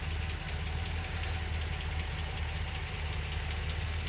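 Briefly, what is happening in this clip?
HEMI V8 engine of a Willys hot-rod truck idling steadily.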